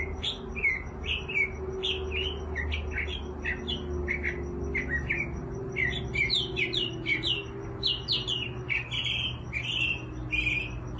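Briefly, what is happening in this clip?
A flock of house finches chirping.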